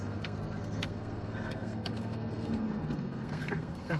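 Pickup truck engine running under changing throttle, its pitch rising and falling as the truck drives and turns on snow, heard from inside the cab, with scattered sharp clicks.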